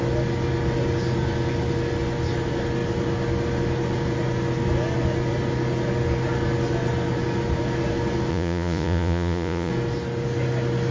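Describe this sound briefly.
Steady cabin noise inside a Boeing 787 Dreamliner taxiing in after landing: the engines at idle and the cabin air system make an even hum with several steady tones, low and mid-pitched, plus a faint high whine.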